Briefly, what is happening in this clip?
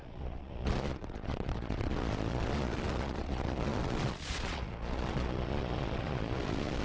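Loud, steady freefall wind noise buffeting a helmet camera's microphone.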